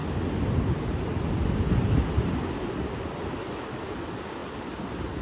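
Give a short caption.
Surf breaking and washing up a sandy beach, with wind buffeting the microphone.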